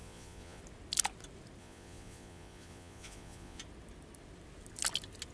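Potatoes being handled and dropped into a metal camp pot of water, giving short sharp knocks and clicks: a cluster about half a second in, a few faint ticks after it, and another cluster near the end.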